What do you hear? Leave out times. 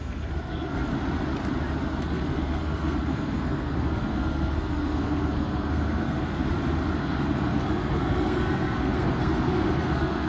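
Fire engines running steadily with an even drone.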